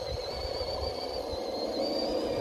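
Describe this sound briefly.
Electric motor and gearbox whine of a six-wheeled RC truck towing a Traxxas TRX-4 on a rope.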